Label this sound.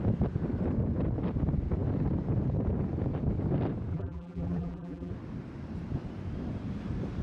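wind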